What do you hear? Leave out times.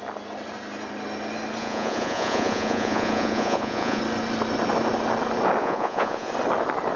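Can-Am Outlander 1000 ATV's V-twin engine pulling the quad along under throttle, with wind buffeting the microphone.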